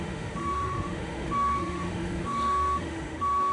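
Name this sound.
backup alarm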